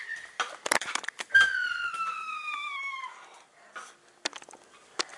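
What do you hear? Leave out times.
Children's voices without clear words, wavering in pitch, with scattered knocks and handling bumps.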